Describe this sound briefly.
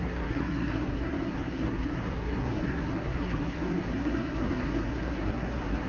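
Diesel locomotive approaching slowly, its engine a steady low drone.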